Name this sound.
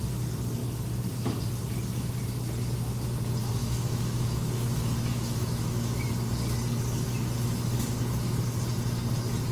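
hum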